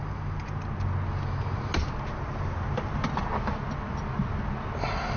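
Clicks and knocks of a cordless compact drill being handled and fitted into place inside a plastic truck center console, with one sharp click a little over one and a half seconds in, over a steady low hum.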